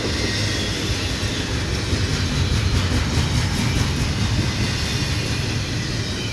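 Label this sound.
freight train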